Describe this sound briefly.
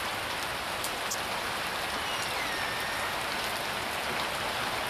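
Steady rain falling, an even hiss with an occasional sharper tap of a single drop.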